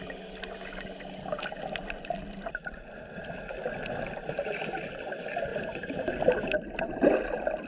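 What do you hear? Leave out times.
Underwater sound picked up by a camera submerged in the sea: muffled water noise and bubbling with many scattered sharp clicks.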